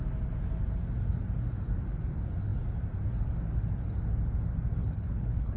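Crickets chirping steadily, a faint even pulse of about two to three chirps a second, over a low background rumble.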